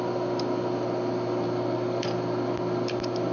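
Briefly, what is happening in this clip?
Steady low hum from the powered-on Fadal 4020 vertical machining center, with a few faint clicks of keys being pressed on its control-panel keyboard.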